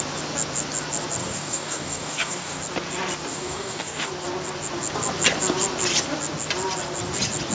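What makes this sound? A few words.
insects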